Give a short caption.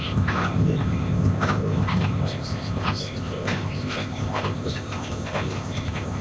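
Inside a moving road vehicle: a steady low rumble of engine and road noise, with irregular light rattles throughout.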